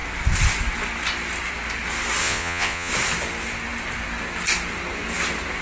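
Corn husks rustling and tearing as an ear of glutinous corn is stripped by hand, in soft swishes every second or so, with one sharp click just before the end.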